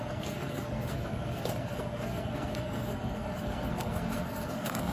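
Guinea pig chewing hay: faint, irregular crunching clicks over a steady low background hum, with one sharper click about five seconds in.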